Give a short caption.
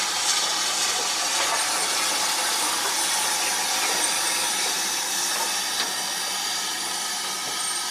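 Southern Railway U class 2-6-0 steam locomotive 31806 arriving slowly with its coaches: a steady hiss of steam over the rolling train.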